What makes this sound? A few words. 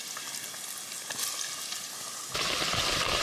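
deep frying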